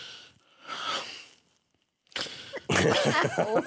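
Two short breathy huffs, then people laughing from about two and a half seconds in.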